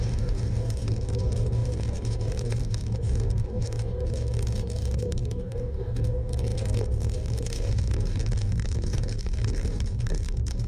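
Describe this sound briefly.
Steady rumble of a moving vehicle heard from on board: unbroken road and wind noise with a faint steady tone above it.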